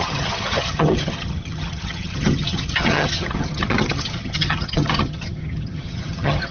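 Water slapping and lapping against the hull of a small fibreglass Orkney Longliner fishing boat, in irregular splashes roughly a second apart, over a steady low rumble.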